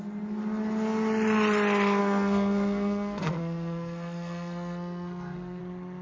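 Rally car passing at speed: the engine note climbs and grows loud to a peak about one and a half seconds in. About a second and a half later there is a sharp crack and a sudden drop in pitch, after which a lower, steady engine note fades as the car draws away.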